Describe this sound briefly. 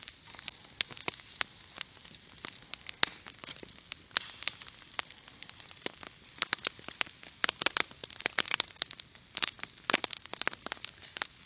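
Wood campfire crackling: many sharp, irregular pops and snaps from the burning logs over a steady hiss.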